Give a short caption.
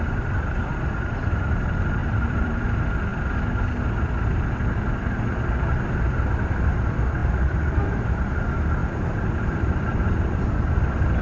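Diesel locomotive engine running steadily with a low, even rumble.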